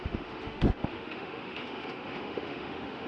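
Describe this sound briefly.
Churning white water of a standing play wave, with a steady rushing sound.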